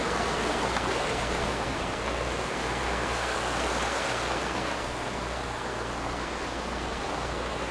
頭城鎮外澳里, Yilan County - sound of the waves
In the beach, There are boats on the distant sea, Hot weather, sound of the waves
Zoom H6 MS+ Rode NT4
Yilan County, Taiwan, 29 July 2014, 15:01